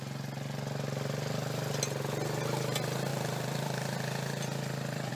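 ATV (four-wheeler) engine running steadily while towing a sled across grass, getting a little louder about half a second in, with a couple of light knocks.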